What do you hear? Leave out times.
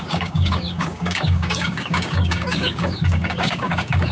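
A gamecock pecking at food in a plastic dish: many short clicks.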